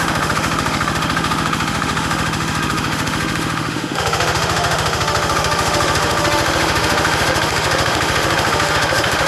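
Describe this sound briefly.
Kubota RD 65 single-cylinder engine of a two-wheel hand tractor running steadily under load, a rapid, even knocking beat, while its cage wheels and tiller work a waterlogged paddy.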